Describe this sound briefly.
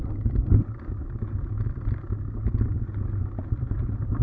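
Mountain bike rolling fast along a dirt forest singletrack, heard from a camera mounted on the bike or rider: a steady low rumble of tyre and ride noise with wind on the microphone, broken by scattered short knocks and rattles as the bike goes over bumps.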